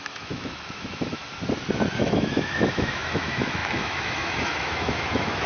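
Boeing 737 jet engines spooling up on the takeoff roll. A whine climbs steadily in pitch while a rough, crackling engine rumble builds and gets louder from about two seconds in.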